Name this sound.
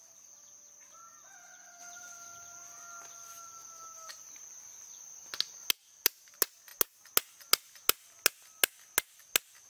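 chopping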